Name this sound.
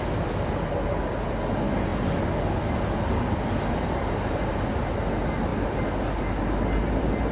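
diesel locomotive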